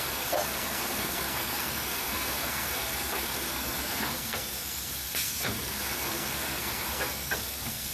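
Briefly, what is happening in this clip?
Steady hissing machinery noise of a low-level palletizer and its powered roller conveyors running as shrink-wrapped cases of bottled water move through.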